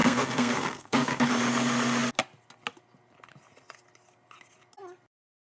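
Ninja pitcher blender running through a frozen-berry smoothie with a steady hum, in two short runs, the second stopping about two and a half seconds in. Light clicks and plastic knocks follow as the motor head is lifted off the pitcher.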